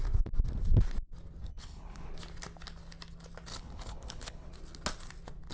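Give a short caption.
Paper and cardboard watch-band packaging being pulled and torn open by hand: irregular tearing and rustling.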